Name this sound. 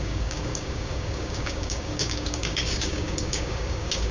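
paper handling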